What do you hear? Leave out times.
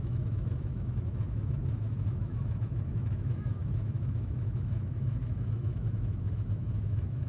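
Jet airliner cabin noise while the plane moves on the ground: a loud, steady low rumble of the engines and airflow heard from a seat over the wing, with no change in pitch.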